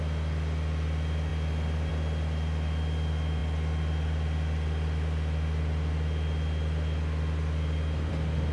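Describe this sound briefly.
Steady low engine drone, like a vehicle or machine idling, with a faint high whine held over it.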